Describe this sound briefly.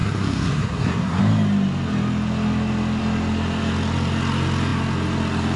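Bus engine running steadily, heard from on board.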